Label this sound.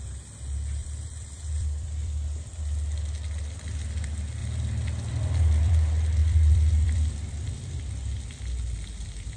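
hose spray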